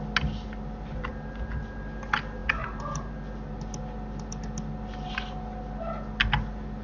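Clicks of a computer mouse and keyboard as the user shift-clicks to select, about eight short sharp clicks at uneven intervals, the loudest near the end, over a faint steady hum.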